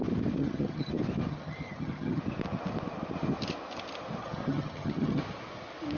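Wind buffeting the microphone in uneven gusts, strongest at first and easing off, with one sharp click a little before the middle and a few faint high chirps.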